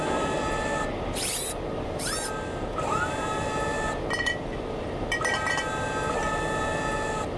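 Factory machinery running, with motors whining up to a steady pitch several times, two short sharp hisses, and clusters of metallic clicks and clanks.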